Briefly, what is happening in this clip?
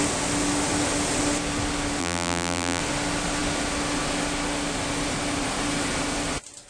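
Vacuum truck's suction blower running loud and steady with a constant droning hum as it sucks debris out of an underground vault through a large hose.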